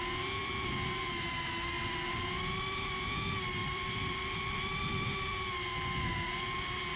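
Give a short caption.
Motors and propellers of a GEPRC CineLog 35 cinewhoop FPV quadcopter whining in flight, heard from the GoPro mounted on the drone.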